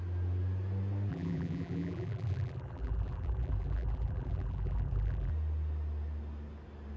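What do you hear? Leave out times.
Turbocharged Honda K20Z3 four-cylinder of a 2008 Civic Si running on a chassis dyno through its 3-inch cat-back exhaust. It revs up in steps, the pitch climbing and dropping back several times, with a faint rising whine above the engine note.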